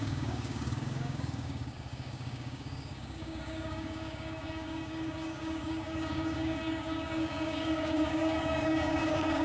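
Diesel-electric locomotive approaching with a low engine rumble; about three and a half seconds in its horn starts one long steady blast that carries on and grows louder as the train closes in.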